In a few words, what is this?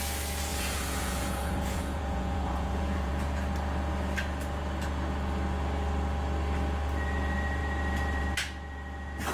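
metro train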